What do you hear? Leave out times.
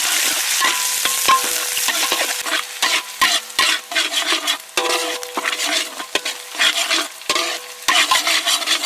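Metal spatula scraping and knocking against a metal wok, each stroke ringing, while chili flakes and paste fry in oil.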